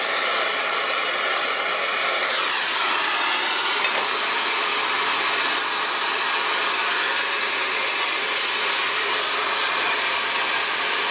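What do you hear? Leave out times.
Steady loud rushing noise, like a running blower or fan.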